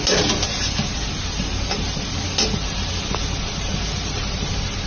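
Besan pakoras deep-frying in hot oil in a metal kadhai, sizzling steadily. A slotted spatula clinks against the pan twice: once shortly after the start and again about two and a half seconds in.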